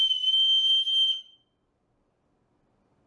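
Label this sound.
whistle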